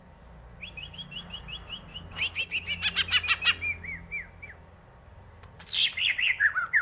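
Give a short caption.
Caged green leafbird (cucak ijo) singing.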